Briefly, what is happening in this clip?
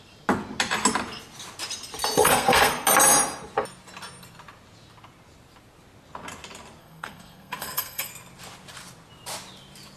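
Hand tools being hung on metal pegboard hooks: scattered clicks and clinks of steel against the hooks and board.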